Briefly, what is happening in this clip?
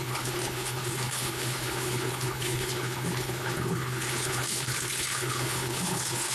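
Plastic courier pouch crinkling and rustling as it is handled, cut open with scissors and the box pulled out of it, in scattered crisp crackles and clicks. A steady low hum runs underneath.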